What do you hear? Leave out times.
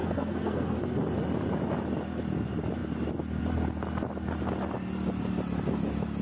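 Motorcycle engine running steadily while riding, with wind rushing over the microphone.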